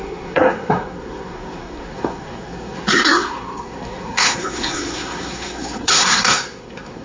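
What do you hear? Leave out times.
Kitchen dishes, mugs and glass jars knocking and clinking as they are handled and set down on a counter: about a dozen separate knocks, some ringing briefly.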